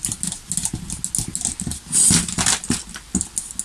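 Small clicks and taps of a screwdriver, screws and a carbon-fibre quad frame being handled while a motor is screwed back onto the arm, with one louder knock a little over two seconds in.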